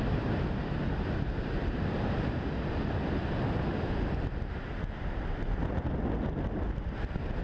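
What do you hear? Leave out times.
Strong wind rushing and buffeting over a wide-angle action camera's microphone at speed during a fast speedriding descent on skis: a loud, steady roar that eases briefly a few times.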